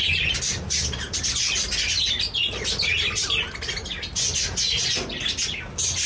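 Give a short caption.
A flock of budgerigars chattering as they feed: a dense tangle of high chirps and squawks that swells and dips in waves, with brief lulls.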